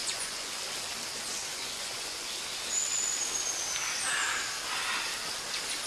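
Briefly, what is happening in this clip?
Steady rush of running water, with birds calling over it.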